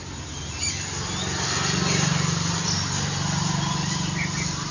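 Outdoor ambience: a steady low motor-like hum swells about two seconds in and eases off, under a faint high insect buzz and a few soft bird chirps.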